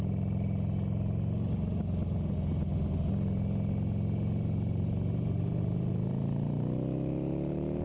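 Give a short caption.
Buell XB12Scg's air-cooled V-twin engine running under load, heard close up from on the bike.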